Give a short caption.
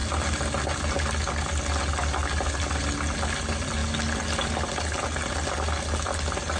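Battered asparagus and okra deep-frying in a pot of hot oil: a steady bubbling crackle over a low hum.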